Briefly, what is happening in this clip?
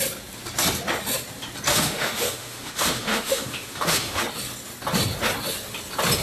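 Continuous, irregular metallic clattering and clinking from corn-snack production machinery, with a few louder rushing stretches.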